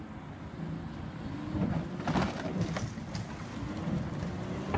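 Tractor-trailer's diesel engine working through a tight turn, its pitch rising and falling, with a run of sharp cracking impacts about two to three and a half seconds in and another near the end as the truck hits something at the corner.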